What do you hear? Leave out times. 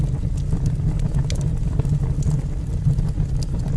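Wood fire burning, a steady low rumble with scattered crackles and pops.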